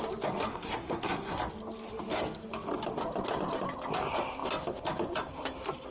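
Irregular metal clinks, knocks and scrapes as the BMW M340i's stock exhaust downpipe is wiggled and worked free from under the car.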